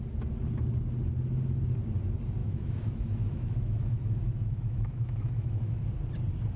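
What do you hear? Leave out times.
Steady low rumble of a car driving, heard from inside the cabin.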